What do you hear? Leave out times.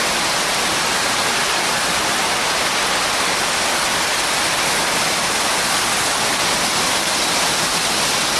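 Steady rain falling in a city, heard as an even, continuous hiss with a few brief louder taps.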